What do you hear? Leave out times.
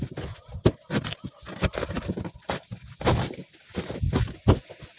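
Old bitumen roofing felt being scraped and torn off a sheet-metal roof by hand with a scraper: quick irregular scratching, crackling and tearing, with a couple of short pauses.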